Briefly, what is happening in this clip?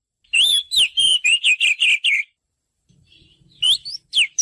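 Oriental magpie-robin singing.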